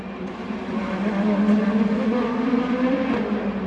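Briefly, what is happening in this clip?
IndyCars, each powered by a 2.2-litre twin-turbocharged V6, passing one after another.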